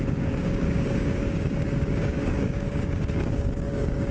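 Yamaha MT-09 Tracer's three-cylinder engine pulling steadily in sixth gear at about 140 km/h; its note holds one even pitch under heavy wind and road rush.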